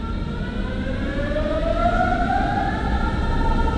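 Berlin S-Bahn class 481 electric train starting off, its traction motors giving a whine of several tones that rises in pitch, then levels off about three seconds in, over a low rumble.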